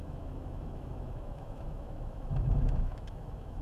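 Car driving, heard from inside the cabin: a steady low rumble of engine and road noise that swells louder for about half a second past the middle, with a few faint clicks.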